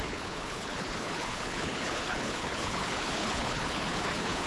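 Whitewater rapids rushing, a steady loud wash of water heard from a kayak running the rapid, growing slightly louder.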